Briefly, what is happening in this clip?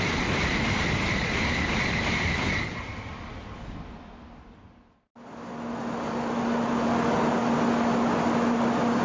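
16-car N700-series Shinkansen passing through a station at high speed without stopping.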